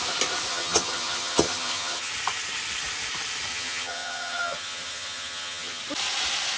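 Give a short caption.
Chicken frying in a wok with a steady sizzle.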